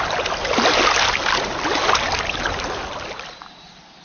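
Water splashing and gurgling, fading out about three and a half seconds in.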